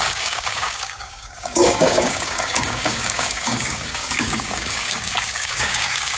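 Chicken wings deep-frying in a pot of hot oil, sizzling steadily, with a sharp clatter of a steel mesh strainer against the pot and a steel bowl about two seconds in.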